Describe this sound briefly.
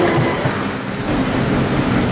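Heavy city street traffic: many motorcycle and car engines running close by in a dense, steady din.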